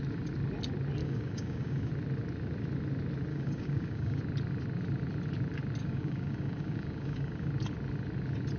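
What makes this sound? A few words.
background hum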